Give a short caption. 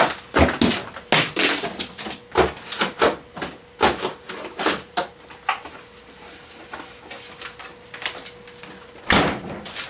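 Irregular knocks, clicks and clatters, a dozen or so scattered through.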